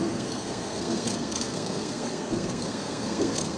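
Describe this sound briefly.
Wide-format inkjet printer running a print.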